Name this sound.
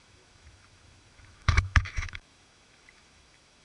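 knocks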